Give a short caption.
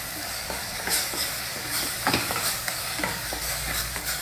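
Onion-tomato masala with ground spices sizzling in oil in a pressure-cooker base.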